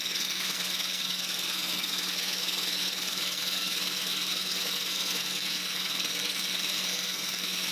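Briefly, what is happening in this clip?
8 hp single-cylinder four-stroke engine converted to run on steam, running steadily under load as it drives a belt-coupled induction motor as a grid-tied generator, with a steady hiss of steam.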